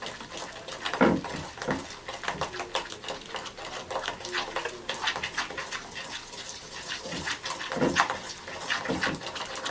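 Plastic knife stirring a wet, mud-like paste of bentonite clay and apple cider vinegar in a glass bowl: many quick wet clicks and squelches, with the knife tapping against the glass.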